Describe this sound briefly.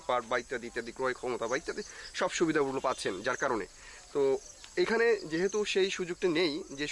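A man's voice speaking almost without pause, over a steady high-pitched insect drone that runs underneath.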